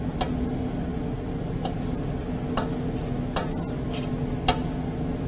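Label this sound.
soapstone marker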